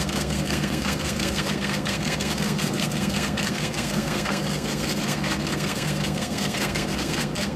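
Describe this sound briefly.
Fingertips scrubbing shampoo lather through a man's hair, a close, crackling, squelching scratch of foam and hair against scalp.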